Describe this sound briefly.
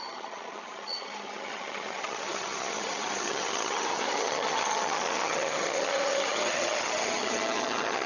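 Road traffic passing close by.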